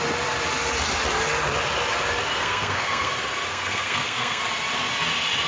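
Tri-ang OO-gauge model train running on the layout's track: a steady rattle of wheels on rail joints under an electric motor whine that wavers in pitch and climbs a little about one and a half seconds in.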